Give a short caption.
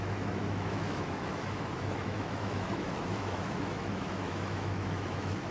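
Motorboat underway: a steady low engine hum under a constant rush of water and wind on the microphone.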